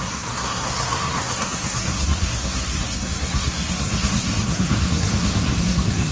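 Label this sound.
engine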